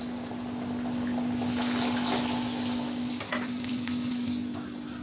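Breadcrumb-coated paneer rolls deep-frying in hot oil: a steady sizzle with scattered crackles and a few sharp pops, easing slightly in loudness toward the end.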